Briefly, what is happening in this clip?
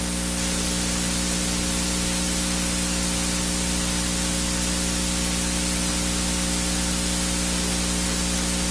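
Steady electrical hum in several pitches over a hiss, with no speech: the noise floor of the church's sound system or recording.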